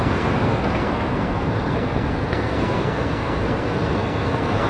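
Steady rushing noise with a low rumble underneath, typical of a large motor yacht's engines and propeller wash as it moves off through the harbour.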